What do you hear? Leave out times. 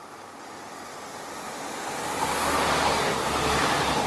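Passenger multiple-unit train approaching and passing underneath.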